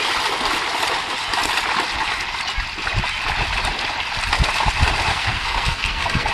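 Water splashing and churning as a mass of fish thrash inside a seine net being hauled through a pond. Irregular low thumps join in from about two and a half seconds in.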